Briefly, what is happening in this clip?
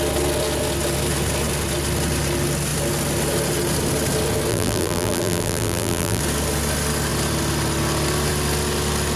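Heavy walk-behind vibratory plate compactor running and compacting loose gravel: a steady, loud, deep engine drone with its vibration.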